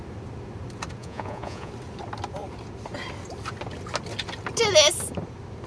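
Soft crinkling and handling of a collapsible plastic water bag: faint scattered ticks over a low, steady background, with a short vocal sound about four and a half seconds in.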